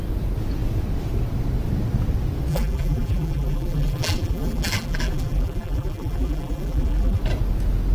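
A handful of light clicks and taps from hands handling thread and small clear plastic craft pieces, a few close together about halfway through and one more near the end, over a low steady room hum.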